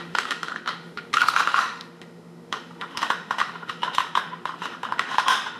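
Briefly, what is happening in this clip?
Small hard plastic toys and a plastic toy dog house handled on a stone countertop: many quick clicks and taps, with a couple of short scraping or rubbing bursts as the little house is pushed and scrubbed.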